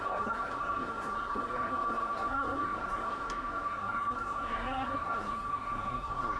Burjasot, Valencia, España - metro en superficie en Burjassot
Metro en superficie
Valencia, Spain